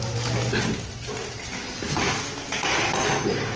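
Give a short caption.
A few sharp clinks and knocks of fan parts being handled, about five in all.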